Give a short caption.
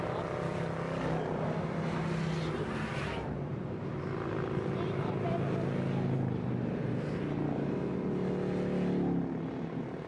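A stream of motorcycles passing close by one after another, each engine note swelling and changing pitch as the bike goes by, with no break between them.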